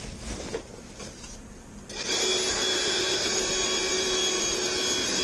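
Electric air pump starting abruptly about two seconds in and running steadily with a constant whine, inflating an airbed. Before it starts, soft rustling as the airbed is handled.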